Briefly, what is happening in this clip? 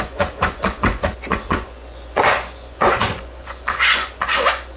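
Chef's knife chopping cilantro on a plastic cutting board.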